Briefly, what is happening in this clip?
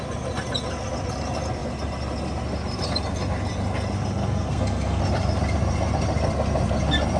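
Shantui DH17 crawler bulldozer working in sand: its diesel engine runs steadily under load while the steel tracks rattle, with a few brief squeaks.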